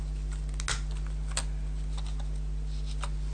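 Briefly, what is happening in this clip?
Small wooden puzzle pieces being handled: sparse sharp clicks and taps, four of them louder than the rest, with light scraping and rustling in between, over a steady low hum.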